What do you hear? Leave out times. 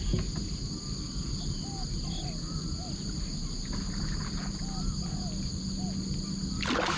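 Steady chorus of crickets, several high even tones held throughout, over a low rumble, with scattered clicks and knocks.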